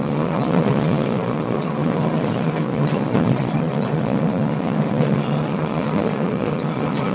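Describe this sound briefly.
C751B electric metro train running at speed, heard from inside the car: a steady rumble of wheels on rail with a few faint steady tones and scattered light clicks from the track.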